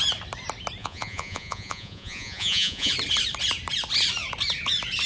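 Indian ringneck parakeet chattering and squawking. A quick run of clicking chirps lasts about two seconds, then gives way to a dense stream of high, shrill squawks and chirps.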